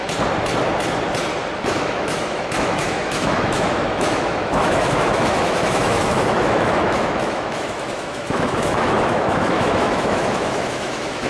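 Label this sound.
paintball marker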